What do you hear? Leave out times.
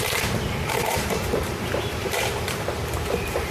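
Plastic bottle crackling and crinkling as a German shepherd puppy bites and chews it, in short irregular bursts of crunching.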